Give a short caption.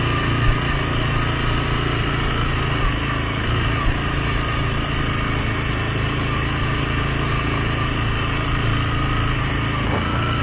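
Suzuki King Quad 750 ATV's single-cylinder engine running steadily under way on a trail.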